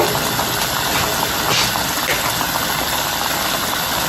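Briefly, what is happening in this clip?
A soupy tomato-and-onion stew boiling in a wok on a gas burner, a steady bubbling hiss.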